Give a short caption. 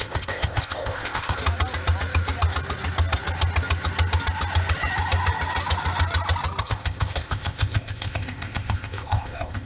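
Rat rod motorcycle's open-piped engine running with a rapid, even train of exhaust pulses.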